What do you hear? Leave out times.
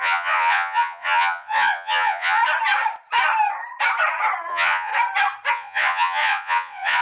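Three small dogs, one of them a Maltese, barking all out together: rapid, overlapping, high yapping barks without a break.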